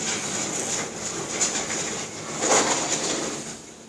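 Supermarket background noise: a steady high-pitched hum under irregular rustling and handling sounds, loudest nearly three seconds in.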